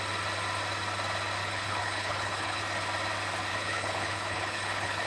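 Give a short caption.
Myford Super 7 lathe running steadily with a constant low hum, its spindle turning a 1018 carbon steel acme leadscrew while the tool takes light cuts.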